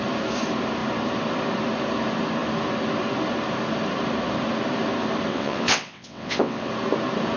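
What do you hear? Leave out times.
Glock 19 Gen 4 9 mm pistol with an FD Compact suppressor firing about a dozen shots of 140-grain subsonic S&B ammunition.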